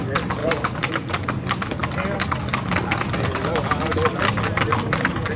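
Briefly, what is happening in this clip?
Rapid hoofbeats of several gaited horses clip-clopping on a paved road, with a steady engine hum underneath.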